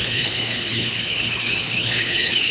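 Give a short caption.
Small electric motor and gear drive of a homemade RC tractor running with a steady high-pitched whine as the tractor pushes soil with its front blade.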